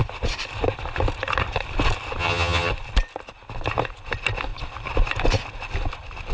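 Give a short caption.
A horse running through a pole-bending pattern on arena dirt, heard from a camera on the rider: a dense, uneven run of hoofbeats mixed with knocks and rattles from the saddle and tack.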